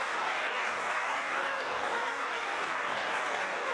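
A roomful of guests applauding, steady sustained clapping.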